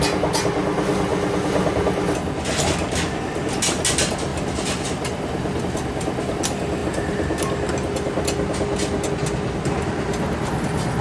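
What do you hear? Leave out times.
Udon noodle-making machine running: a steady mechanical hum under rapid, irregular clicking and clatter.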